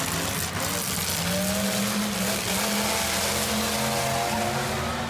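Racing boat engine running loud at high revs, its pitch holding fairly steady with small wavers, over a rush of noise.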